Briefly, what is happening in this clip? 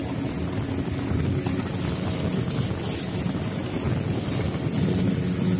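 Speedboat engine running steadily under way, with the rush of wind and water around the hull.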